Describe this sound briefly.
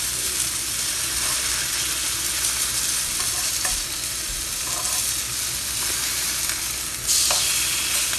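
Flour-coated chicken breast pieces sizzling in hot oil in a frying pan, with a few faint clicks as the pieces are turned over.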